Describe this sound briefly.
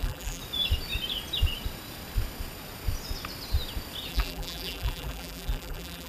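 Small songbirds chirping and singing with short sweeping notes, over many soft low knocks on the microphone.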